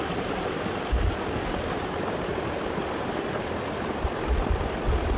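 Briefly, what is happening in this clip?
Steady rush of running water from a small mountain spring and runoff stream, with a few soft low thumps.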